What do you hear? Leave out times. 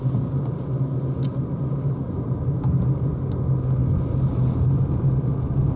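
Steady low road and tyre rumble inside the cabin of a Renault Zoé electric car as it drives, with no engine note.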